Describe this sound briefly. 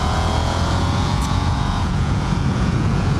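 Motorcycle engine pulling under acceleration.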